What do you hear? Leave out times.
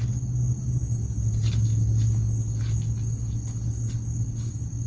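Crickets chirring in a steady high-pitched chorus over a low steady hum, with a few faint, light taps and scuffs as a kitten pads and pounces on concrete.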